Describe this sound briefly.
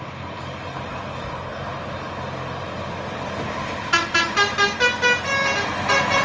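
Bus 'telolet' multi-tone horn playing a fast tune of quick changing notes.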